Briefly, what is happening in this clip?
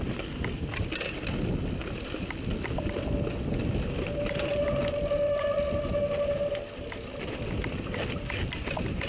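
Mountain bike descending a rough dirt trail at speed: heavy wind buffeting on the mic, tyres on dirt, and the bike rattling and knocking over bumps.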